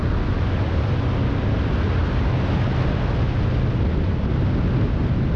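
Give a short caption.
Steady wind and road noise of a vehicle travelling at highway speed, with a low engine hum underneath; the hiss swells and eases a few times.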